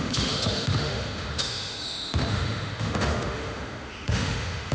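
Basketball bouncing on a hardwood gym floor during dribbling drills, sharp irregular thumps roughly a second apart with the loudest one about four seconds in. Brief high sneaker squeaks on the court twice in the first two seconds.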